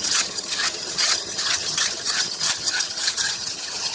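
Toy Beyblade pistol-style plastic launcher being pulled back to spin up its top: a quick, uneven run of ratchet clicks over a steady high whine from the spinning top and gears.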